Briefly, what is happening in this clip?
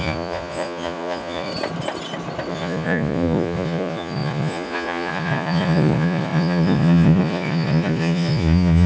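Diesel engine of a Caterpillar crawler bulldozer running, with its steel tracks clattering as it drives past.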